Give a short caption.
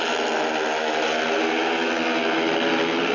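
Several speedway motorcycles racing, their 500cc single-cylinder methanol engines running at high revs with pitches rising and falling through the corners.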